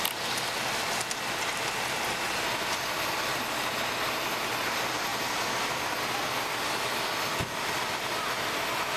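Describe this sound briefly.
Fire truck's engine running steadily at pumping speed, a constant drone.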